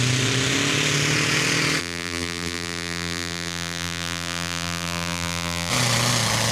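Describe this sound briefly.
Scania 142H pulling truck's diesel engine running flat out under load as it drags the weight sled.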